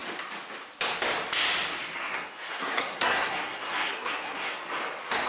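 Sharp thuds and slaps of martial-arts training impacts, ringing in the gym room, over a constant loud noisy background; the strongest hits come about half a second in and again past the middle.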